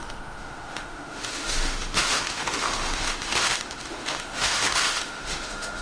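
Foil trading-card pack wrappers crinkling as hands move through the opened packs. Three sharp taps come about one and a half, three and four seconds in.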